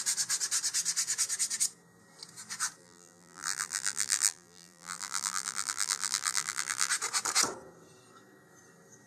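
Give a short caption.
Basswood fin rubbed back and forth on a sanding block in quick, even strokes, rounding its leading edge.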